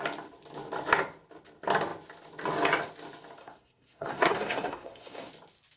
DRAGGING CHAIN
For the 2021 version of Christmas Carol I recorded myself dragging and dropping and rattling a number of heavy chains. During the Marley Scrooge scene I would clip out segments from these recordings for the chain sounds.